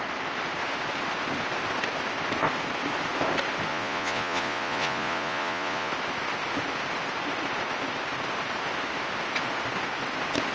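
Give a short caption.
Scattered sharp clicks and light knocks of a plug-in voltage protector's plastic housing and circuit board being handled and fitted back together.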